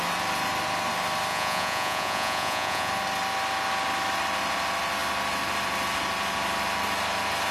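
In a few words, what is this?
welding machine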